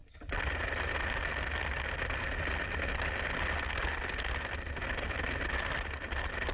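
Plastic wheels of a 2019 Hess toy truck rolling fast down a paved driveway: a loud, steady, rough rumble that starts about half a second in and stops abruptly near the end as the truck comes to rest.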